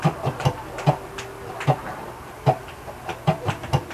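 Acoustic guitar played without singing, in a rhythmic strumming pattern of sharp accented strokes, the strong ones about every 0.8 seconds with lighter strokes between.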